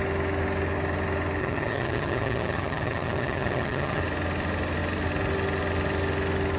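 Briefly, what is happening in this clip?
Engine of a remote-controlled crawler house tug running steadily while it moves a mobile home, with a steady whine that drops out and comes back several times.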